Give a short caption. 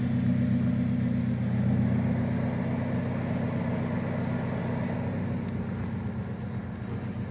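Alfa Romeo 4C Spider's 1.75-litre turbocharged four-cylinder idling steadily.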